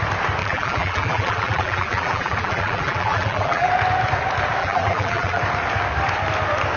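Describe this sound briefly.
Large concert-hall audience applauding steadily.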